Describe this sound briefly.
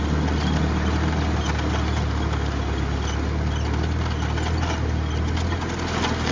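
Off-road vehicle's engine running steadily at low speed, heard from inside the cab with the windows open, with tyre and track noise as it rolls over a wet, muddy forest track.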